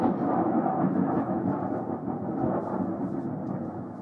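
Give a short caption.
Thunder: a sudden loud crack.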